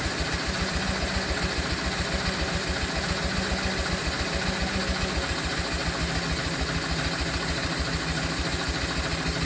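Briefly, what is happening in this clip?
Compressed gas hissing steadily through the hydrogen delivery setup of a 1965 Onan generator.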